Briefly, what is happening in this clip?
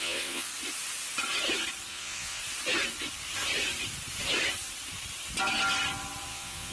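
Sliced tomatoes and onions sizzling in a large metal kadai while a steel perforated ladle stirs them. The ladle scrapes the pan in repeated strokes, some with a brief metallic ring, over a steady frying hiss.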